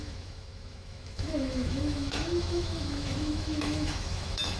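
Gujiyas deep-frying in hot oil in an iron kadhai: a steady sizzle sets in about one and a half seconds in, with three sharp clicks over it.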